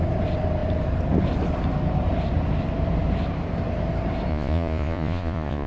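City bus engine running at a stop: a steady low rumble with a thin, steady hum above it.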